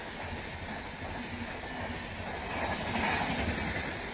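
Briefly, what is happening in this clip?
Express train hauled by a WAP-7 electric locomotive, with LHB passenger coaches, passing at speed: a steady rolling rumble with wheels clattering over the rail joints.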